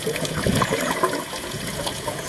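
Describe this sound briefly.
Scuba diver breathing through a regulator underwater.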